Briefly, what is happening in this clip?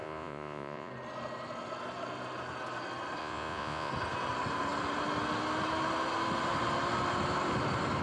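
Sur-Ron X electric dirt bike riding along, its motor whine rising and falling in pitch several times as it speeds up and slows, over a steady rush of wind and tyre noise.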